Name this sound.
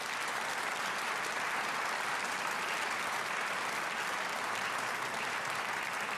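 applause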